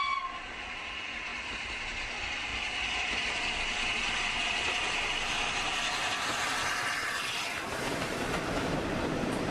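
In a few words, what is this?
steam train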